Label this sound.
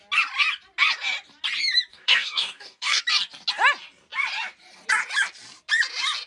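dog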